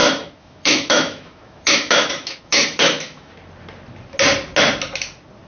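Wrench clicking as the motorcycle's front fork, axle and caliper bolts are tightened to final torque. The sharp clicks come in five quick groups of two to five.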